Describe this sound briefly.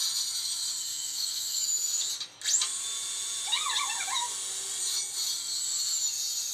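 Circular saw running and cutting through a wooden board with a high, steady whine.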